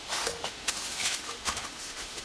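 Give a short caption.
Metal ladder being handled and moved one-handed, clanking and knocking in a series of sharp strokes.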